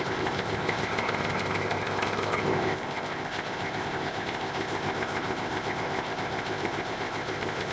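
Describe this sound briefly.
A tractor engine running steadily at idle.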